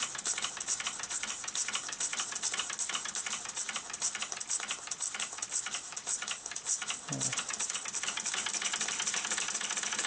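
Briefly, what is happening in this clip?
Mamod SP7 twin-cylinder gas-fired model steam engine running with a rapid mechanical ticking.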